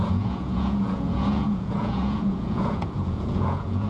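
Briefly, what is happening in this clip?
2005 Pontiac Grand Prix's engine heard from inside the cabin, revving up and down over and over as the car is driven hard on a dirt track.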